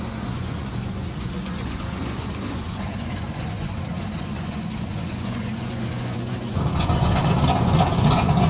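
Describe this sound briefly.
American muscle car engines running at low revs with a steady low rumble.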